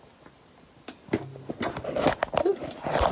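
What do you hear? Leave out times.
Handling noise from a phone camera being moved.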